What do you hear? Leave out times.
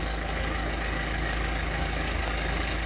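Car engine idling with a steady low hum.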